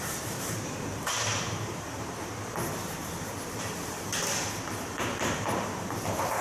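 Chalk writing on a chalkboard: sharp taps and short scratches of the chalk, a loud stroke about a second in, then a quicker run of taps and scrapes through the second half.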